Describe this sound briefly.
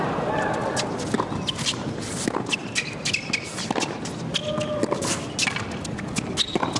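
Tennis rally on an indoor hard court.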